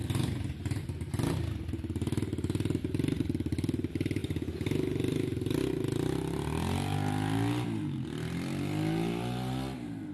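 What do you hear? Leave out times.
SY Motos 125cc four-stroke trail bike engine running as the bike pulls away and rides off.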